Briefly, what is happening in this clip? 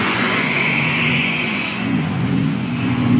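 Road traffic passing close by: heavy trucks and cars going past one after another, engines running over steady tyre noise.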